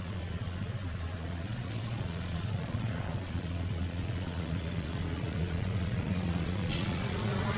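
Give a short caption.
A steady low rumble of background noise, with a fainter hiss above it.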